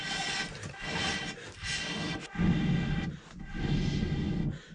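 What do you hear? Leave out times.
An animal calling.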